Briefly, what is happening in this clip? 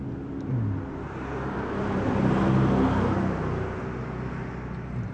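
A motor vehicle passing on the road.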